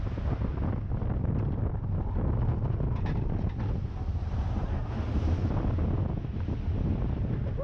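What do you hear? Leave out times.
Bobsled coaster car running fast on tubular steel track: a loud, steady low rumble with rattles from a rough ride, mixed with wind buffeting the microphone.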